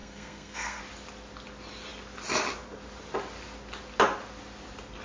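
Glass noodles from braised chicken slurped up in several short sucks, a loud one about halfway through and a sharp one about three and a half seconds in.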